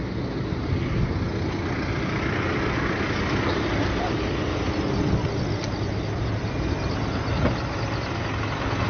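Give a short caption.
Slow, jammed traffic in a crowded parking lot: car and van engines running, with voices in the background.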